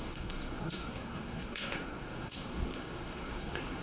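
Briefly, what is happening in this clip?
Irregular sharp metallic clicks and scrapes as a car power inverter's aluminium casing and screws are worked with a screwdriver.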